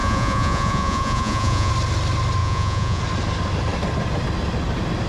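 CSX freight train passing at speed. The lead diesel locomotives, an EMD SD70MAC and a GE ES44AC-H, go by first, and their engine rumble and high whine sag slightly and fade over the first two to three seconds. Then tank cars roll past with steady wheel-on-rail noise.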